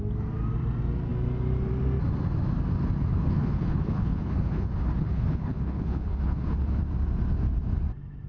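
Yamaha FZ-07's parallel-twin engine running under way, mixed with loud wind and road rush. The sound drops to a quieter engine hum about eight seconds in.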